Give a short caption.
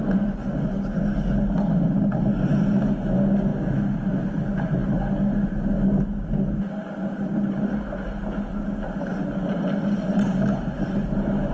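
Ice hockey rink during play: a steady loud hum and rumble, with a few sharp clacks from sticks and puck on the ice.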